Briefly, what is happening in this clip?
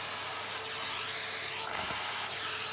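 Numatic Henry cylinder vacuum cleaner running steadily with a constant motor whine and a rush of airflow as its metal wand nozzle is worked over carpet. There are brief louder surges of suction noise.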